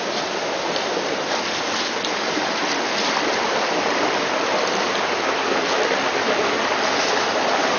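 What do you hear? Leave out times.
Water rushing over the overflow of a concrete spring-water intake and spilling into a stone channel.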